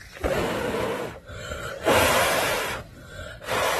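A child blowing on a glowing piece of char cloth in four long breaths, the third the loudest, to keep alive the ember that a ferro rod spark has just lit.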